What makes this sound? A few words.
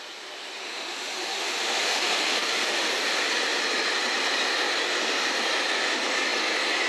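freight train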